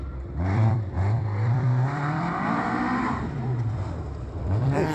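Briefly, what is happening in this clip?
Rally cars driven hard on a gravel stage: a Ford Escort Mk2 comes through.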